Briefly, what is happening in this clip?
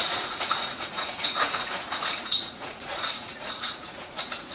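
Dry dyed rice and other dry filler rustling and pattering as it is scooped by hand with a small metal cup inside plastic zip-top bags, with crinkling plastic and small clicks, in irregular bursts.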